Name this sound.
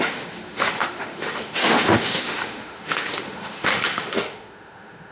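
footsteps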